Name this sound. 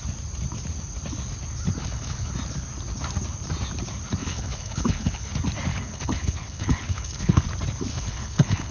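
horse hooves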